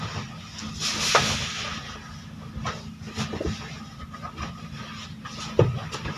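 Bed linen rustling and being tucked in by hand while a bed is made up, with a longer swish of sheet about a second in and a few soft knocks against the bed. A steady low hum runs underneath.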